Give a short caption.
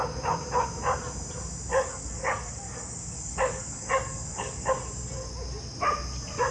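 Dog barks, short and sharp, coming in irregular runs throughout. A steady high insect drone runs underneath.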